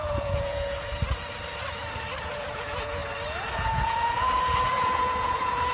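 Radio-controlled speedboat's brushless electric motor whining steadily. About three seconds in its pitch climbs and then holds higher as the boat speeds up. A few low buffets of wind on the microphone come near the start.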